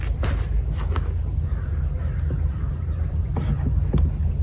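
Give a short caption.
Footsteps on dry grass and the handling of a wooden hive box: scattered light clicks and rustles over a steady low rumble of wind on the microphone.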